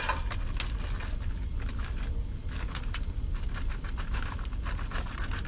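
Bagged fried rice poured into a hot wok-style pan on a propane camp stove, the grains landing and crackling in the pan as many small irregular clicks, over a low steady rumble.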